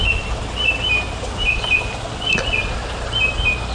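Small birds chirping faintly: short high chirps in little clusters, recurring every half second or so, over a faint, even high-pitched ticking about four times a second.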